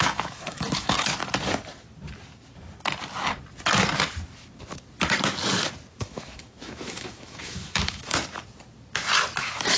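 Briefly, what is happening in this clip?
DVD cases and their paper covers being handled: rustling and crinkling of paper with sharp clicks and knocks.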